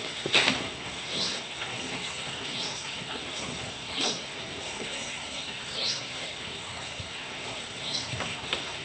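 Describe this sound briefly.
Cows munching and pulling at cut grass in a trough: soft, irregular crunching and rustling.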